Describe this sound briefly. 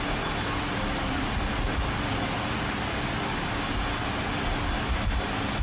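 Steady hiss of an open recording line with nobody talking. It is broken by a handful of short, irregular low thumps, like bumps on the microphone.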